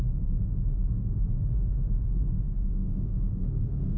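Car driving along a road, heard from inside the cabin: a steady low rumble of road and engine noise.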